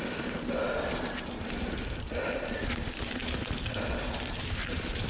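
Mountain bike ridden along a dirt trail: tyres rolling, with the chain and frame rattling and many scattered clicks and knocks from the bumps, and a soft swelling sound about every second and a half.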